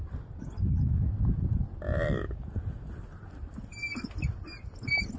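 A gemsbok under attack gives one short bellowing distress call about halfway through, over low scuffling noise. In the second half, African wild dogs make a run of five or six short high-pitched chirps.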